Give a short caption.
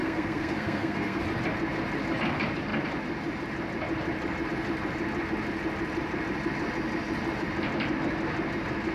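Caterpillar 375L excavator working under load: its diesel engine and hydraulics run with a steady hum while the bucket tears into a rock face.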